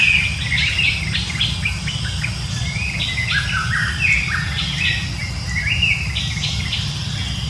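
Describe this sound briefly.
Many small birds chirping and calling throughout, short quick notes overlapping one another, over a steady low rumble.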